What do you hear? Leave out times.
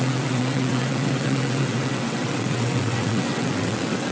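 Steady propeller-and-motor hum of a small aircraft in flight, over a constant rushing noise.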